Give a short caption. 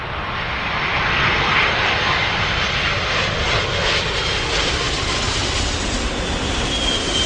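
A British Airways Boeing 747-400's four Rolls-Royce RB211 turbofans on final approach, passing low overhead.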